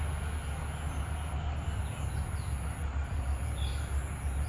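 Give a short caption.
Steady low rumble of background noise.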